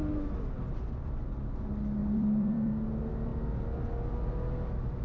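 Porsche 997.1 GT3 RS's flat-six engine pulling steadily under way, heard from inside the cabin over road rumble. The engine note rises slightly in the second half.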